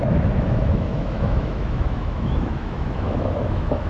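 Steady low noise of wind on the microphone mixed with cars passing on the street.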